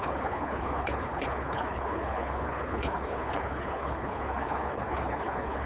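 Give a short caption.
Great spotted woodpecker pecking at peanuts in a metal tin: about seven sharp, separate taps at irregular intervals over a steady background hiss.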